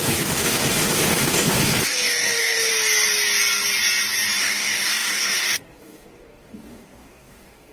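An impact wrench hammering rapidly on a car wheel's lug nuts, then an angle grinder running with a loud hiss and a whine that sinks slightly in pitch, cutting off abruptly about two-thirds of the way through.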